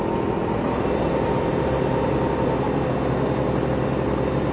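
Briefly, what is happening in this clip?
Car ferry's engine running steadily as the ferry gets under way.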